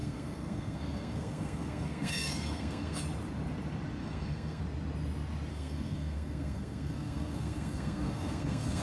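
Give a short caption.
Union Pacific intermodal freight train rolling past close by: a steady rumble of steel wheels on rail.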